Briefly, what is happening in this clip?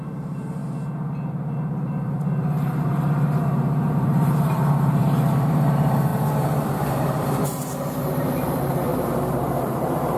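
Metra commuter train passing close by.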